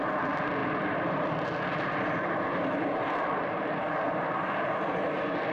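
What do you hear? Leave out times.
Lockheed Martin F-22 Raptor's twin Pratt & Whitney F119 afterburning turbofans, loud and steady in flight, with an engine tone that slowly shifts.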